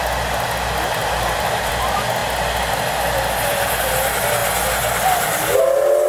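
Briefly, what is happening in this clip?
SL Ginga steam train (C58-class steam locomotive with KiHa 141 series coaches) passing close by, with a steady run of wheel-and-rail noise and rhythmic clatter over the rail joints.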